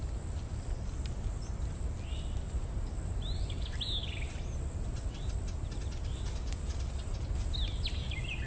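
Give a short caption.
Bird calls.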